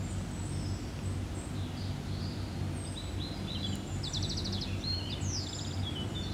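Small birds chirping and twittering faintly, with a quick rapid trill about halfway through, over a steady low hum.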